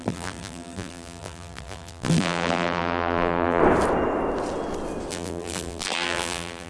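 A large firecracker goes off under a metal pot about two seconds in: one sudden loud bang followed by a long rushing decay that fades over about three seconds. A second, shorter crack comes near the end.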